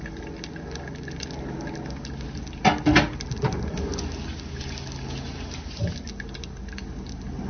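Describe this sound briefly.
Leftover frying oil sizzling steadily in a deep pot. A few sharp utensil clinks sound over it.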